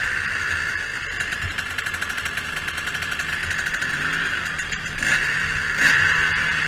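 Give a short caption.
A field of enduro dirt bikes running together on a start line, engines idling with repeated short throttle blips.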